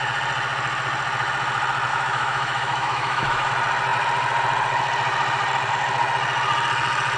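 The small electric motor of a Rollie Pollie magnetic separator spins the magnet under a gold pan with a steady hum. Near the end it begins to wind down, falling in pitch, as it is switched off at its controller.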